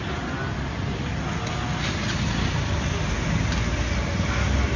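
Steady road-traffic rumble, growing louder in the second half as a vehicle passes, with faint voices and a few light clicks about two seconds in.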